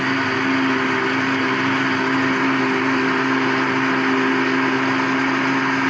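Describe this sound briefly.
Countertop electric blender running at full speed, pureeing whole red grapes with no water added.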